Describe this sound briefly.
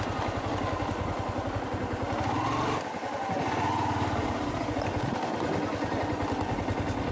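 Yamaha motorcycle engine running at low speed while the bike rolls along a dirt road, with steady even firing pulses.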